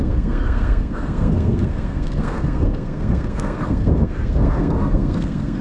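Mountain bike riding down a dirt trail: wind rushing over the microphone and the rumble and rattle of the bike, with scattered sharp clacks and knocks.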